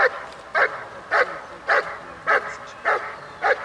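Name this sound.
dog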